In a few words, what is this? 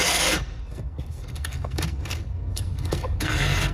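drill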